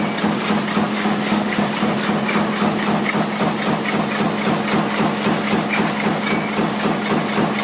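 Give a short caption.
Stator-rotor lamination stamping line running continuously, strip steel fed from a turning coil through a straightener and gear feeder into a press: a steady machine hum under a fast, even clatter of the press.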